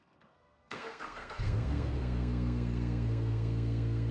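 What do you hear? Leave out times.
2022 Toyota GR86's 2.4-litre flat-four boxer engine starting.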